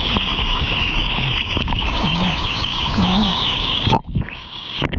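Water rushing and splashing against a surfboard-mounted action camera while paddling through small waves, with a few short low pitched sounds in the hiss. About four seconds in the camera is pushed under and the sound turns suddenly muffled and dull.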